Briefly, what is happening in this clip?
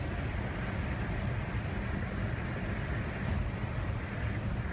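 Loud, steady in-cabin rumble of a Jaguar XF driven at high speed, around 110 mph: engine and tyre noise.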